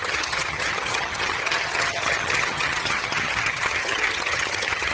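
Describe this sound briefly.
The low strings of a school string orchestra let their final chord ring out and die away.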